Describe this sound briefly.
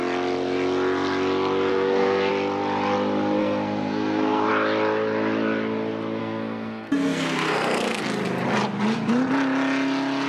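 Race car engines under hard acceleration on a mountain hill-climb course, several cars in turn.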